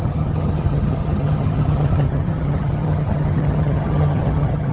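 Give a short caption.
Six-wheel DIY electric skateboard riding on asphalt: a loud, steady rumble of the wheels rolling on the road, with a faint electric motor whine that glides up and down with speed.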